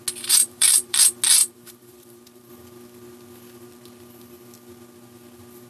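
An abrader rubbed in about five quick strokes across the edge of a piece of Keokuk chert, a harsh scraping that grinds the edge down. After the strokes only a low steady hum remains.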